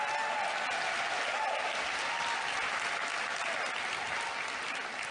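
Audience applauding, many hands clapping at once, swelling in quickly and tapering off toward the end.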